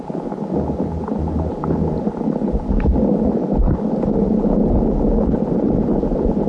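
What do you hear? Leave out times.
Muffled underwater ambience heard through a submerged action camera: a steady low rumble of water with irregular soft knocks and a few faint clicks scattered through it.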